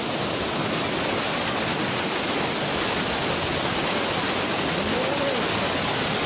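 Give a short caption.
A waterfall's steady rush of falling water, an even wash of noise with no breaks.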